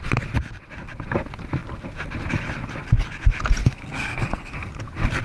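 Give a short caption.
A man breathing hard in heavy, repeated breaths while holding a landed sailfish alongside a kayak.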